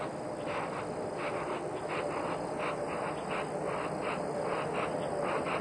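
Chorus of night insects chirping: short pulses repeating irregularly a few times a second over steady background noise.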